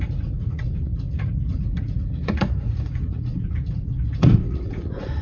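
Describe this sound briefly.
Pendulum wall clock ticking with faint, separate clicks as its pendulum swings.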